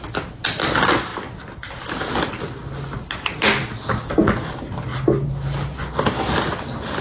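Paintbrush working paint on a plastic palette: faint scattered taps and clicks of the brush against the palette, with soft scraping as the colour is mixed.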